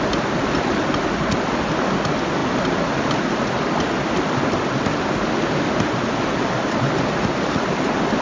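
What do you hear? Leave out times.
Large knife chopping at an upright bamboo stick.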